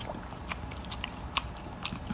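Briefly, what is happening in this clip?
English bulldog puppy chewing and crunching crumbly food.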